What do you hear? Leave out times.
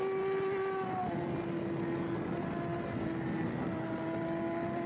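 Yamaha R6 600cc inline-four race bike running hard at high revs, heard onboard with wind rush.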